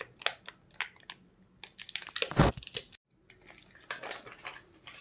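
Clear plastic packaging bag crinkling and rustling as it is opened and handled, with wooden coasters shifting inside. One louder rustle or bump comes near the middle.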